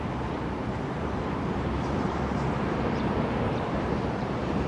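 Airbus A330-300 with Rolls-Royce Trent 700 engines on final approach, giving a steady distant jet rumble at approach power.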